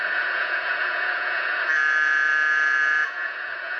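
MTH HO-scale Milwaukee Road Bi-Polar electric locomotive model's DCS sound system, playing through the model's small onboard speaker: a steady electric-locomotive running hiss, with one horn blast of about a second and a half starting about two seconds in.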